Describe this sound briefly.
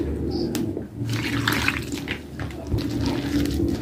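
A hand mixing and kneading damp maize flour in a clay platter: faint, irregular squishing of wet flour and scraping against the dish.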